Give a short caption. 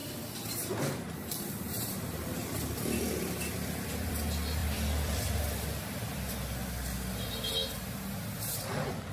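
CNC metal-cutting machine cutting a pattern through steel plate: steady mechanical running noise.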